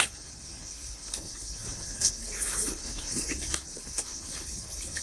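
Insects chirring in a steady high drone, with a few sharp clicks and taps from the eating.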